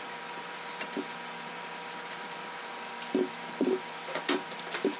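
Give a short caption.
Cloth wiping and rubbing over a gas stovetop's enamel surface and grates, giving clusters of short squeaks.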